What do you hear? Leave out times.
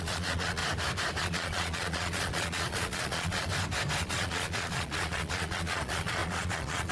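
Stiff-bristled hand brush scrubbing a soapy shag rug in fast back-and-forth strokes.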